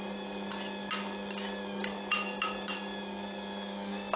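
Stand mixer running steadily, a motor hum with its flat beater turning in a stainless steel bowl, with about six sharp metallic clinks scattered through.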